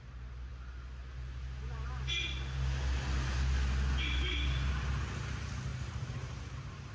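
A road vehicle passing by: a low engine and road rumble that swells to its loudest about three and a half seconds in and then fades away.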